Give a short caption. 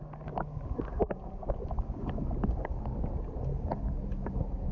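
Seawater sloshing and gurgling against an action camera held half-submerged beside a paddled kayak, with knocks and splashes.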